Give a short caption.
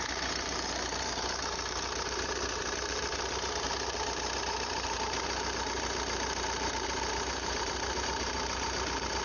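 Opel 1.9 CDTI four-cylinder turbodiesel idling steadily, loud because the phone is held very close to the engine.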